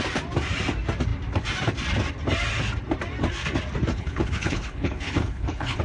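Railroad passenger car rolling along the track, heard from the rear of a moving train: a steady low rumble with a continuous run of irregular clicks and knocks from the wheels passing over the rail.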